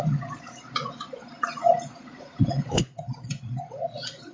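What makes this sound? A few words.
drinking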